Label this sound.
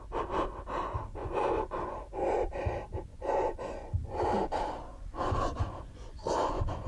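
breathing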